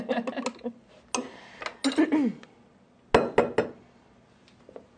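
Metal teaspoon stirring in a glass mug, clinking rapidly against the glass for about the first second. A few single clinks follow, then three sharp clacks a little after three seconds in as the spoon is tapped and set down on the counter.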